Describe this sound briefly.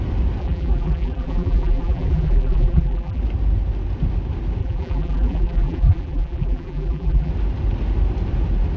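A car driving on a wet road, heard from inside the cabin: a steady low rumble of engine and tyres, with a fainter hiss of tyres on wet pavement.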